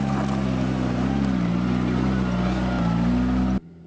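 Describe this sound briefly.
Suzuki Samurai off-road 4x4 engine running under load on a steep, muddy climb, its pitch rising and falling with the throttle and growing louder as it nears.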